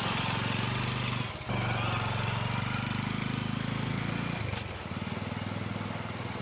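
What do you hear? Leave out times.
Honda CT125 Hunter Cub's single-cylinder engine running as the motorcycle rides up and grows louder.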